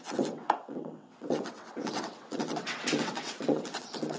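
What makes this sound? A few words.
rasping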